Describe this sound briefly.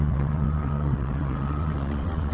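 Heavy diesel earthmoving machinery, bulldozers and a dump truck, running steadily.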